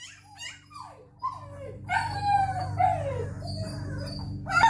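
Three-week-old Newfoundland puppies whimpering and crying: a few short falling whines, then longer, louder cries from about two seconds in, and a sharp cry near the end.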